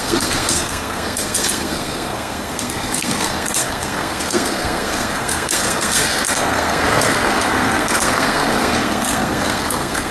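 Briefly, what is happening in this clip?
Two puppies eating dry kibble from a stainless steel bowl: irregular clinks of food and teeth against the metal, mixed with crunching.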